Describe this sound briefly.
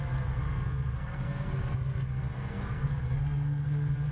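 Volvo 855 race car's five-cylinder engine at racing speed, heard from inside the cabin.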